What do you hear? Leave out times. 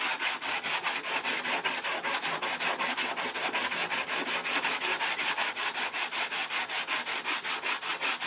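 Hand block sanding: a sanding block with sandpaper rubbed back and forth over cured EverCoat body filler on a model aircraft cowl, in fast, even strokes without a break. This is the filler being sanded down level and feathered in.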